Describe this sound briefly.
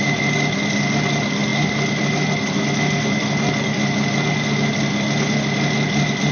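Turbocharged engine of a Mazda RX-8 race car idling steadily, with a thin, steady high-pitched whine over it.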